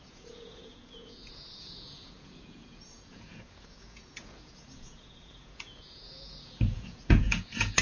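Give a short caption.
Small metal compressor parts being handled and knocked against each other and the work mat.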